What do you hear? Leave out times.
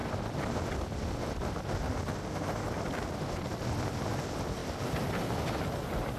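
Very rough storm surf breaking on a beach in gale-force wind, with heavy wind buffeting the microphone.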